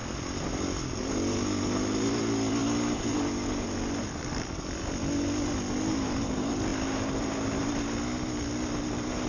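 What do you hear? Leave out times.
Off-road rally motorcycle engine running hard on the move, its note holding steady for stretches and wavering as the throttle and gears change. Dense rumble from the tyres on a loose, stony track runs under it.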